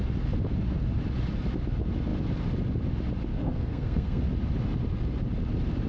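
Wind buffeting the microphone in a steady low rush as a small motorboat runs across the sea, with the boat's own noise underneath.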